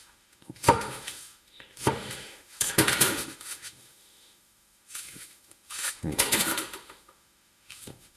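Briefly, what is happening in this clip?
Kitchen knife cutting through a blue foam pool noodle, with the cut foam pieces being handled: a string of short scraping strokes separated by pauses.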